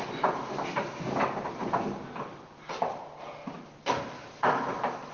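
A wet sponge swept hard across a chalk-covered blackboard in quick repeated strokes, each starting with a knock and trailing off in a short rubbing swish, about two a second. The strokes ease off for a moment in the middle, then come back with two louder knocks.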